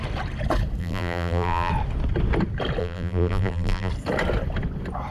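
Low, steady rush of wind and choppy water against a small boat's hull, with a few short knocks scattered through.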